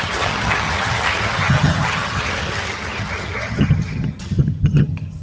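Audience applause that swells, then dies away over a few seconds, followed by several short low thumps near the end.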